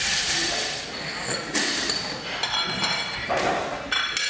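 Barbell being reloaded: steel collars and bumper plates clanking and sliding on the bar sleeves, with about five sharp metallic clinks that ring briefly.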